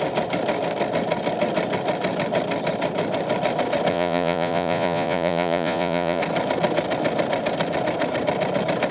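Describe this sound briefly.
Toy washing machine's small electric motor spinning the drum.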